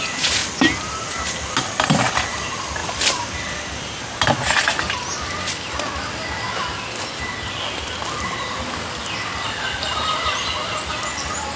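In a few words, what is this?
birds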